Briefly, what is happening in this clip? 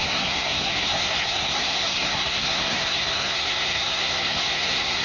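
Homemade bandsaw mill running steadily, its blade ripping a long wooden strip fed along the roller table.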